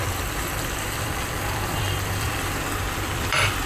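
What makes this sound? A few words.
frying pan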